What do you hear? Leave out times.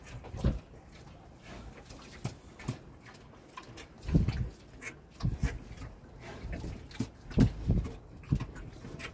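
A sow grunting and snuffling, with scattered short clicks and knocks.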